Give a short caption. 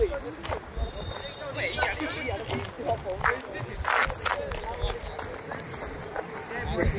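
Open-air cricket ground sound: players' distant shouts and calls, with scattered short knocks and clicks and running footsteps.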